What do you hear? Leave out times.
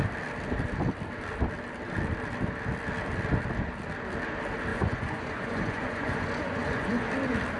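Wind rushing and buffeting over the microphone of a camera on a track bike rolling at about 25 mph, over a steady rolling hiss from the bike on the track.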